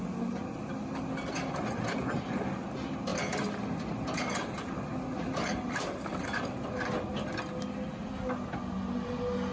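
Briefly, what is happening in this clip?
Hitachi hydraulic excavator's diesel engine running steadily under load as its steel bucket digs into a pile of broken rock, with repeated knocks and clatter of stones scraping and tumbling against the bucket.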